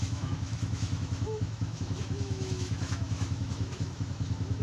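An engine idling steadily, a low even throb with a fine rapid pulse. Short cooing calls of doves sound over it several times.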